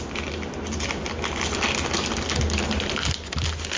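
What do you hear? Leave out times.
Plastic bags and bubble wrap crinkling and rustling as they are handled and pulled out of a cardboard box, in an irregular run of crackles.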